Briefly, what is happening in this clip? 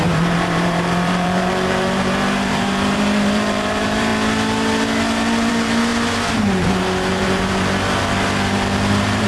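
Alfa Romeo 1750 GTV's twin-cam four-cylinder engine racing, heard from inside the cabin.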